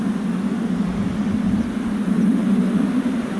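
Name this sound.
engine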